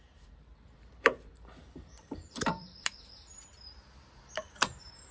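Detachable tow bar fittings being handled: about five sharp clicks and knocks, the loudest about a second in.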